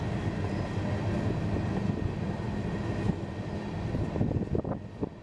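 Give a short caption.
Union Pacific diesel freight locomotive's multi-tone air horn blowing for a grade crossing: a long blast, a short one.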